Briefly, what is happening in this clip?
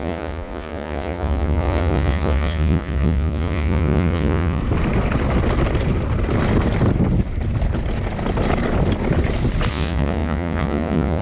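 Wind buffeting the microphone of a mountain bike rider's camera on a rough dirt trail, with tyre noise and many short rattles and clicks from the bike.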